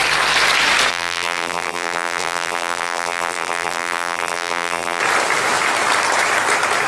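Audience applauding: many people clapping steadily, easing slightly about one and a half seconds in.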